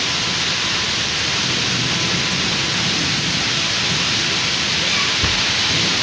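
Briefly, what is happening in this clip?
Heavy rain pouring steadily onto a flooded paved street, a dense even hiss of drops splashing on standing water.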